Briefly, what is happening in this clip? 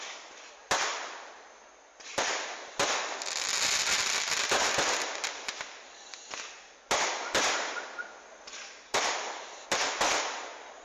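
Fireworks going off.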